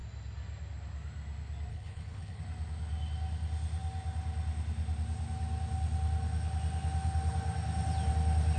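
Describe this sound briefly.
Two EMD diesel locomotives, a WDG4D and a WDP4, passing under power.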